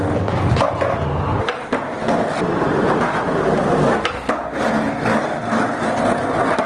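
Skateboard wheels rolling over rough concrete with a steady roll noise, broken by several sharp clacks of the board against the ground.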